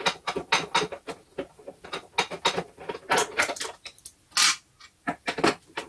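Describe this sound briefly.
Screwdriver and plastic casing parts of a CNY E900 embroidery machine clicking and knocking irregularly as the housing is unscrewed and taken apart; no motor runs, as the machine is dead.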